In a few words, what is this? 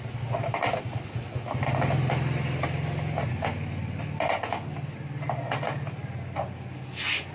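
rooster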